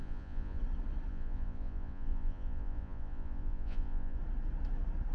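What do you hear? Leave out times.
A diesel locomotive runs with a steady low rumble.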